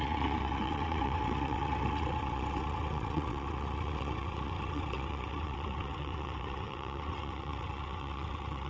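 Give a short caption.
Eicher 485 tractor's three-cylinder diesel engine running steadily under load as it drives a 7-foot Shaktiman rotavator through the soil.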